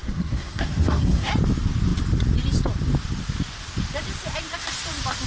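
Irregular chopping strikes of a blade into a fibrous palm stump and its roots, with the crunch and rustle of cut fibres. A voice is heard in places between the strokes.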